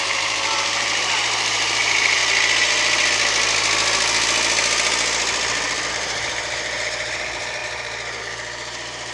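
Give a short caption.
Mini tractor engine running as it pulls a trailer loaded with bricks, with a steady low hum under a broad mechanical noise.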